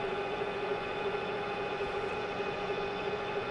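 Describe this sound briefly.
Manual metal lathe running steadily, the carriage feeding the cutting tool along a 1-inch shaft on a light finishing pass about five thousandths deep. The machine gives an even whine made of several constant tones.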